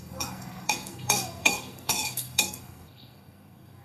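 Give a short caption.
Metal spatula scraping and clinking against an aluminium kadai as a dried red chilli is turned in a little hot mustard oil.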